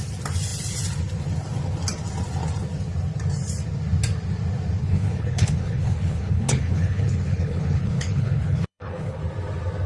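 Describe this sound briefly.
Blanched bok choy sizzling in hot oil in a stainless steel wok as it is stir-fried with a metal ladle.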